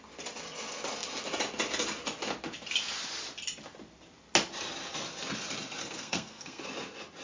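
A cardboard parcel wrapped in plastic film and tape being cut open with a handheld blade: irregular scraping, crinkling and rustling with small clicks, and one sharp knock about four and a half seconds in.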